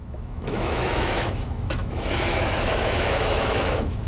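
Plastic and glass panels of an LED display case rubbing and scraping against the frame as the top piece is fitted on, in two stretches of scraping noise, the second and longer one starting about two seconds in.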